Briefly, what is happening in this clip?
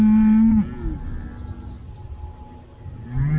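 Cows mooing.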